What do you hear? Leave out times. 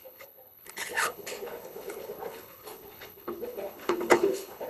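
Clicks and knocks of a clear plastic eye shield and its bracket being handled and fitted onto a bench grinder.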